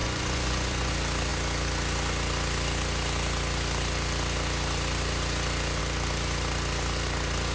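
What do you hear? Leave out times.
Gas pressure washer's small engine running steadily, now on a newly replaced carburetor, with the wand spraying water onto concrete.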